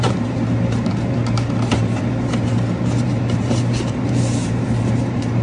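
Steady low electrical hum, with scattered faint clicks and rustles of packaging being handled.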